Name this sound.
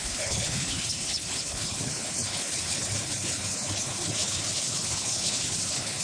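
rushing noise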